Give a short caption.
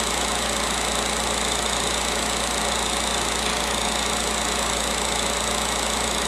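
16mm film projector running, an even mechanical noise that holds steady throughout.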